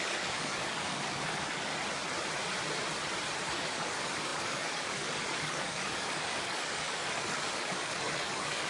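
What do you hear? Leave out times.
Flash-flood water rushing through a village street in a muddy torrent: a steady, loud rush of water that does not let up.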